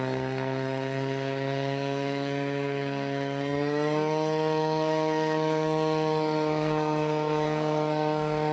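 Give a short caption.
Portable fire pump engine running.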